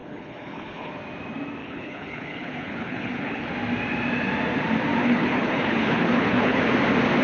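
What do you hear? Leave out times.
Montreal Metro Azur rubber-tyred train pulling out.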